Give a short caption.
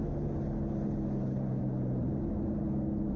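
Bass boat's outboard motor running at speed across open lake water, its low engine note shifting a little in pitch now and then, under wind rushing over the microphone and water rushing past the hull.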